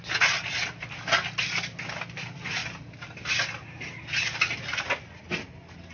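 A hand plastering tool scraping and rubbing over fresh cement plaster along the top edge of a wall, in a run of irregular strokes about two a second that stop shortly before the end. A steady low hum runs underneath.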